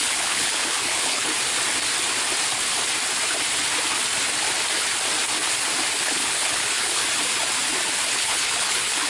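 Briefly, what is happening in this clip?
Waterfall's falling water rushing steadily: an even, bright hiss with little low rumble.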